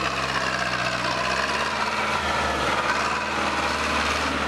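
Zetor tractor's diesel engine running steadily under load as it drives through deep mud, its note shifting slightly about two seconds in.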